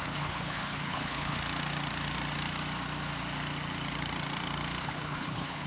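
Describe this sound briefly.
Cub Cadet 3X 30 HD three-stage snow blower's engine running steadily under load while it clears snow and blows it out of the chute.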